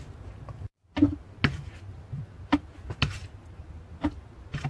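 About half a dozen light, separate clicks and taps as fried shrimp are loaded into a plastic food-processor bowl, pieces landing against the plastic and the blade.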